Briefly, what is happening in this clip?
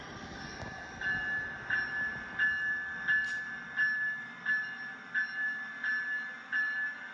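Train running with a steady rushing noise.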